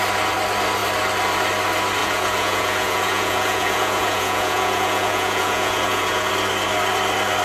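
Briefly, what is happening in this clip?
Axminster MCB115SHD metal-cutting bandsaw running steadily, its blade cutting through a tube clamped in the vise: a constant motor hum under the blade noise.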